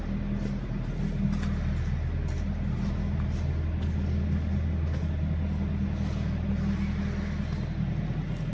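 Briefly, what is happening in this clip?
Rotary drum dryer line of an organic fertilizer plant running, a steady low machine hum with faint light ticks over it.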